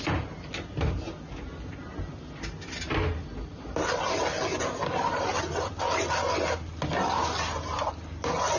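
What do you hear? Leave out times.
A metal spoon stirring and scraping through thick masala in a large metal pot.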